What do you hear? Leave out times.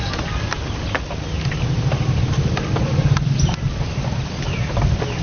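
A low motor engine hum that swells and fades several times, with scattered small-bird chirps and short clicks over it.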